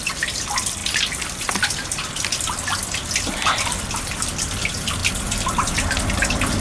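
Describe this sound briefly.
Water dripping from the rock roof of an old coal mine entrance into a shallow pool: many irregular drips falling in quick succession.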